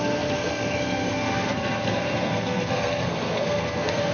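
New Holland 8080 self-propelled windrower with a disc mower header running steadily while it cuts alfalfa: a diesel engine drone with several steady tones from the machinery over it.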